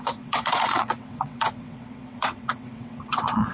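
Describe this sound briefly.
Computer keyboard typing.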